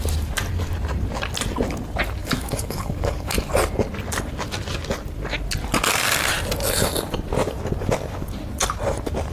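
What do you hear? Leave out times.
A person eating with her hand: steady chewing and wet mouth clicks, with three louder bites.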